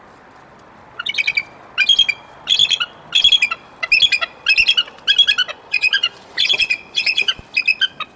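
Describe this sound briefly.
Bald eagle calling.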